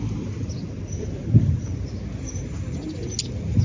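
Outdoor background noise: a steady low rumble, with a short low sound about one and a half seconds in, a faint thin high whistle and a sharp click near the end.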